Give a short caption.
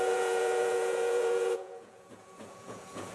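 P36 steam locomotive working hard past at speed, its exhaust beats and steam hiss loud.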